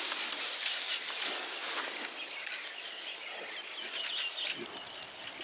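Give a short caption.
Rain pattering steadily with scattered drips.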